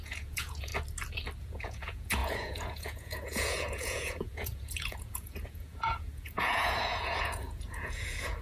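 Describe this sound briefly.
A person eating Liuzhou snail rice noodles.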